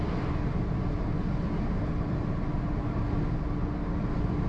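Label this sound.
truck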